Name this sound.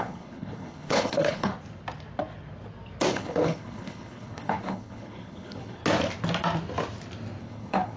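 plastic bottle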